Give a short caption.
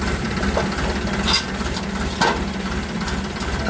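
Farm tractor's diesel engine idling with a steady low pulsing rumble.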